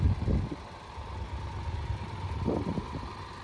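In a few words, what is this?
motorcycle engine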